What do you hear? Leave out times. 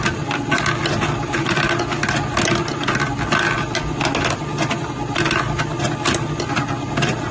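LEGO Great Ball Contraption sweeper module running: an electric motor and plastic gears whir steadily while the rotating sweeper arms knock and click irregularly, with small plastic balls clattering against the LEGO parts.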